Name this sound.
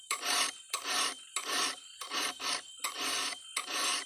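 chainsaw file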